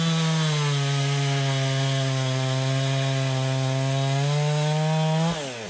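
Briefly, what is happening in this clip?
Husqvarna two-stroke chainsaw bucking logs into rounds.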